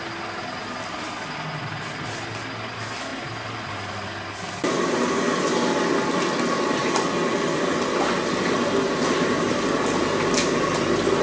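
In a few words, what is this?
scissors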